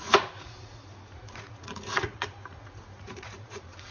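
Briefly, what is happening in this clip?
Kitchen knife chopping through a mature, hard galangal rhizome on a plastic cutting board.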